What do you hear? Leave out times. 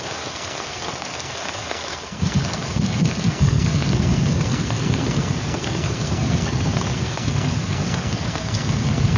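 Steady heavy rain hissing on the river and the bankside foliage.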